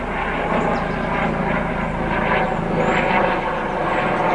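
Helicopter flying overhead: a steady drone of rotor and engine.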